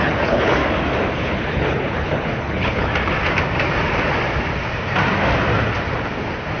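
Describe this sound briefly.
Loud, continuous rumbling and grinding of a large ship's steel hull ploughing into and crushing the side of another ship.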